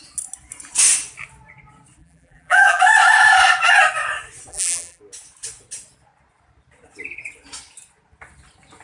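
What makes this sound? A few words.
rooster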